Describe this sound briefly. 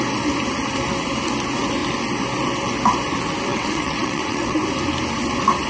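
Mashed potato being scraped out of a steel bowl into a steel kadai of cooked vegetables, over a steady low hiss.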